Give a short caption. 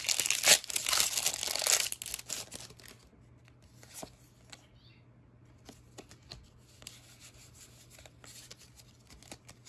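Pokémon trading cards flicked one by one off the front of a stack, a series of soft clicks.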